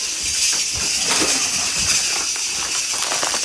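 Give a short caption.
Light rustles and soft knocks as a bag of masa meal is handled, over a steady hiss.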